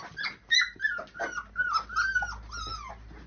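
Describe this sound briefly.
A litter of young puppies whining and yipping.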